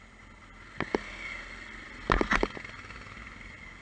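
Motorcycle engine idling quietly at a stop, with a pair of sharp knocks about a second in and a louder cluster of four knocks about halfway through.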